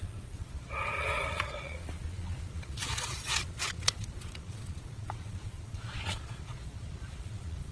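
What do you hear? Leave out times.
Light wooden clicks and knocks as a yucca spindle and hearth board are handled and set in place for a friction fire, over a low steady rumble of wind.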